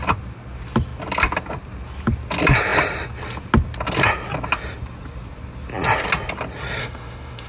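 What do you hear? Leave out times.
Hand wrench tightening a rear strut's top-mount nuts: scattered metallic clicks and knocks of the tool on the nuts and surrounding metal.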